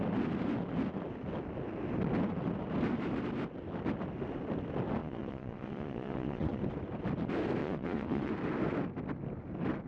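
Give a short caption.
Wind buffeting the microphone during a road-bike ride, a steady rush broken by uneven gusts.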